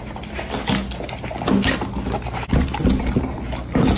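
Two Belgian Malinois eating from stainless steel bowls: wet chewing and lapping with irregular clicks and clinks against the bowls, and a louder knock near the end.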